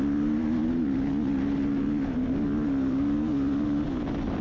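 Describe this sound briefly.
Dirt bike engine running under load as it is ridden, the revs rising and falling continually with throttle and gear changes, over a steady rush of wind on the microphone.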